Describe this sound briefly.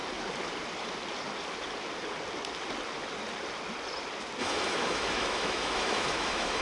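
Shallow stream running over rocks, a steady rush of water.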